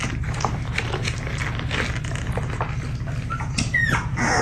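Two-week-old American bully puppies in the whelping box, with a couple of short, high squeaks near the end, over faint scattered ticks and a steady low hum.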